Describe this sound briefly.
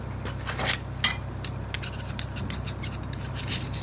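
Light metallic clicks and scrapes of a stainless steel pipe tool being handled, with a pointed metal rod ticking against a hole in its side.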